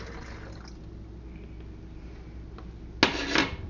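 Water poured from a glass cup through a plastic funnel into a plastic bottle, a splashing trickle that stops about a second in. Near the end, two sharp knocks close together as the glass cup is set down on the stovetop.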